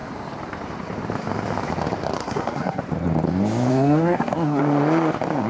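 Mitsubishi Lancer Evolution rally car accelerating hard on a wet tarmac stage. About two and a half seconds in its engine comes in loud, the pitch rising, dropping at each gearshift and rising again, with crackles over tyre noise.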